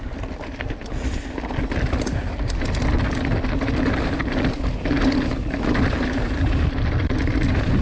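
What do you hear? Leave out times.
Mountain bike riding fast down a stony gravel trail: the tyres rumble and crunch over loose stones, the bike rattles, and wind rushes past.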